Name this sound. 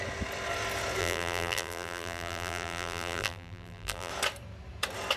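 electric winch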